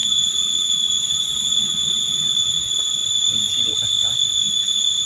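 Steady, high-pitched drone of insects, unbroken throughout, over a faint low rumble.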